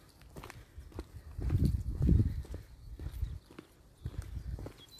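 Footsteps walking along a paved lane, about two steps a second, with a low rumble on the microphone swelling about one to two seconds in.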